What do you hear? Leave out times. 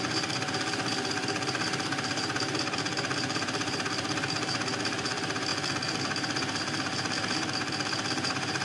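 Film projector running: an even, rapid mechanical clatter with a steady high tone.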